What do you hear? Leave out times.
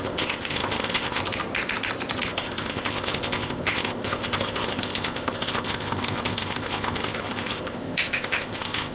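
Fast, continuous typing on a Das Keyboard Model S Professional mechanical keyboard.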